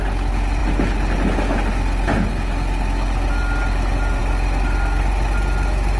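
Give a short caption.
Heavy diesel earthmoving machinery running steadily under load.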